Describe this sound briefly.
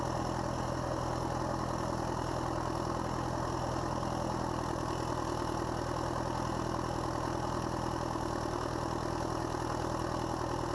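1968 Caterpillar D7E bulldozer's diesel engine running steadily, heard close to its exhaust stack.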